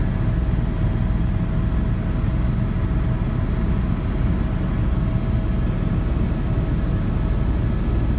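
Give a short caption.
Helicopter engine and rotor noise heard from inside the cabin in flight: a steady, loud low beating of the rotor with a few steady whine tones above it.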